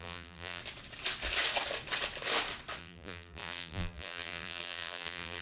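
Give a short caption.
Foil sports-card pack wrappers crinkling and tearing as they are ripped open and handled, in irregular flurries.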